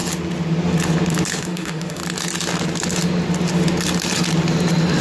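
Foil wrapper of a Pokémon trading-card booster pack crinkling and tearing as it is opened by hand, with several sharp crackles spread through.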